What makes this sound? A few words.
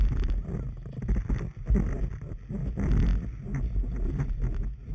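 skis on snow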